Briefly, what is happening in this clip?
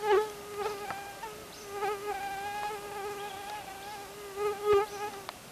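Mosquito buzzing close to the microphone.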